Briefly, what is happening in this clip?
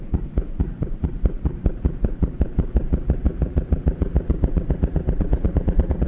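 Computer-simulated gravitational-wave sound of a light black hole spiralling into a very heavy black hole, played as audio: a train of drum-like bangs, one for each close pass. The bangs come faster and louder as it falls in, until they nearly run together.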